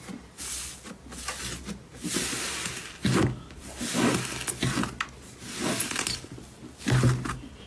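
A hand pressing and squeezing a large dome of fluffy white slime in a bowl: irregular soft squishes and squelches as air is pushed out, turning into a quick run of crackling near the end.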